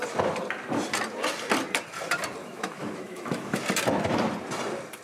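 Bonzini foosball table in play: rapid, irregular clacks and knocks as the ball is struck by the players' figures and rattles against the rods and table.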